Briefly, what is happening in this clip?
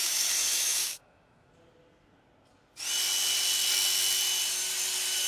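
DEWALT 54V XR FlexVolt split boom power head with its hedge trimmer attachment, brushless motor running the blades at a steady, even pitch.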